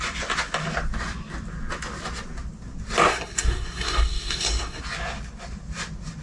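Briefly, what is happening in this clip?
Cardboard box being handled and pried open by hand: cardboard flaps rubbing and scraping.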